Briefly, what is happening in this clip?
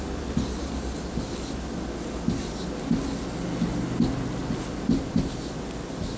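Dry-erase marker writing on a whiteboard: a series of short, faint pen strokes, with light knocks of the marker tip against the board.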